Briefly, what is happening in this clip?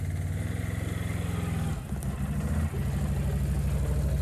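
Can-Am ATV engine running loud and close, with the revs rising and falling as it is ridden.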